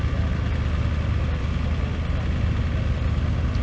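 Antique tractor engine idling steadily, a deep, even rumble with no revving.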